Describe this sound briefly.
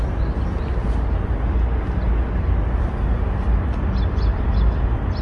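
Steady low rumble of wind buffeting the microphone.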